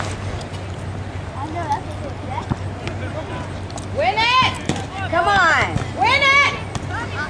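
Several high-pitched shouted calls from voices out on a soccer field during play, coming in the second half over a faint steady low hum.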